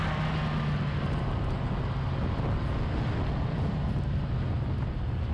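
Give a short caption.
Exhaust of a stage-1 tuned VW Golf 7 1.4 TSI turbo four-cylinder, heard at the tailpipe while driving. It is loud.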